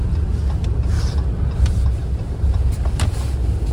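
Steady low road and engine rumble inside a Ram pickup's cab as it drives slowly, with a few faint clicks.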